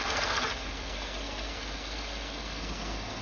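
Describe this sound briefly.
Diesel engine of a mobile crane running steadily while it lifts a heavy machine column, its revs shifting up and down.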